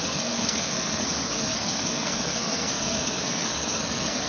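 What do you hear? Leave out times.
Welding arc at the torch of an automated welding carriage laying a continuous weld along steel plate: a loud, steady hiss with a faint hum beneath it.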